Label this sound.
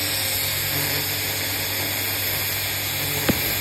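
hiss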